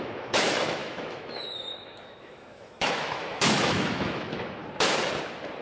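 Four loud firework bangs, about a second in, twice close together near the middle, and once more near the end, each followed by a long echoing decay.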